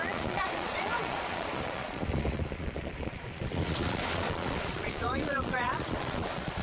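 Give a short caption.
Small waves breaking and washing up the beach, with wind buffeting the microphone.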